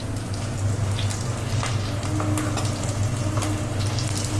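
Sliced red onions dropped into hot oil in a stainless steel pot, sizzling steadily, with a couple of faint clicks. A steady low hum runs underneath.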